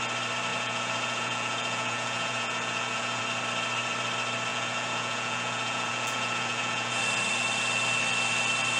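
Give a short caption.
Metal lathe running steadily with a constant whine while it single-point threads a stainless steel rifle barrel tenon in light repeated passes.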